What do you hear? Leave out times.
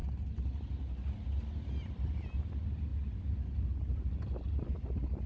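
Steady low rumble of a motor vehicle running, with a haze of road or wind noise over it.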